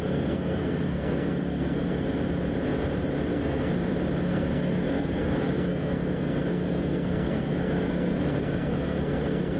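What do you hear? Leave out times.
Skyranger Classic microlight's engine and propeller running at a steady setting in flight, heard from inside the cockpit as an even drone.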